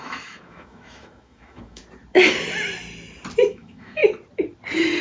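Newborn baby's breathy noises: a sudden loud huff about two seconds in, then a few short high grunts and a brief held vocal sound near the end.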